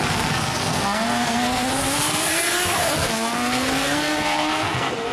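Racing car engine accelerating hard at high revs, its pitch climbing steadily, dropping sharply at an upshift about three seconds in, then climbing again before fading out near the end.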